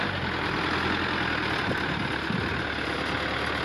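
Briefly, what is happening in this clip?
2001 CAT 420D IT backhoe loader's 4.2 L diesel engine running steadily.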